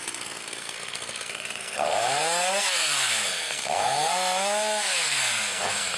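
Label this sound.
chainsaw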